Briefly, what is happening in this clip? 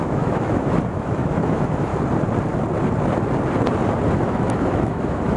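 Heavy wind buffeting a motorcycle-mounted camera's microphone at riding speed in a storm: a loud, steady low rush that hides most of the bike's own sound.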